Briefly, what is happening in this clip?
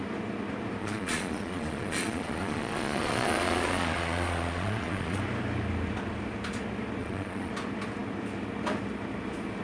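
A machine running with a steady hum and rush, with scattered light clicks and knocks.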